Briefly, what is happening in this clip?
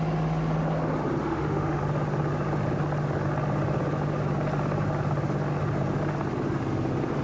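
Fishing boat's engine running steadily under way, a constant hum over the wash of water.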